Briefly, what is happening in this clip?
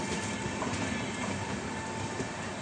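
Passenger train coaches rolling past close by: a steady rumble with wheels clattering over the rail joints in bunches of sharp knocks.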